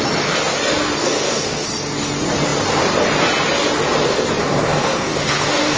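Multihead weighing and packaging line running: steady, loud mechanical noise with a dense rattle and a faint low hum.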